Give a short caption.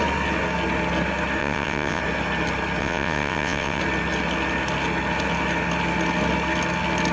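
Electric stand mixer running with its beater turning through cake batter in a steel bowl.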